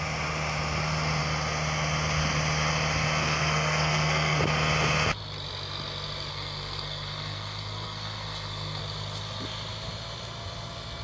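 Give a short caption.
Kubota MU5501 tractor's four-cylinder diesel engine running steadily while pulling a heavily loaded sugarcane trolley.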